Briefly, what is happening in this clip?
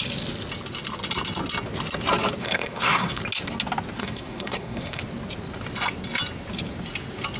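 Bolts, washers and steel parts of a dust collector's wheeled base clinking and rattling during assembly, in many sharp, irregular clicks and jingles.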